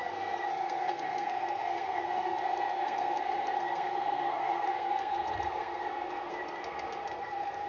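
Model diesel-locomotive train running past with a steady mechanical whine from its motors and gearing. Near the end, quick wheel clicks come in as the container cars roll over the rail joints.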